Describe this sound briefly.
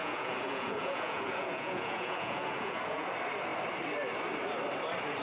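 Crowd babble: many people talking at once in a large hall, a steady din of overlapping voices with no single speaker standing out.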